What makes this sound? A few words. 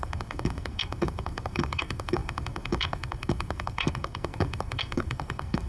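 clock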